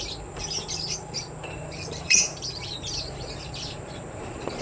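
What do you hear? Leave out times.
Yellow lovebirds giving short, sharp, shrill chirps, about eight loud ones spread irregularly, over fainter quick high twittering.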